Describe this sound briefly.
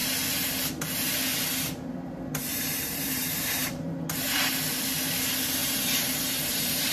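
CO2 laser cutter's air assist hissing steadily at the nozzle while the laser cuts plywood, over a steady low hum. The hiss drops out briefly several times.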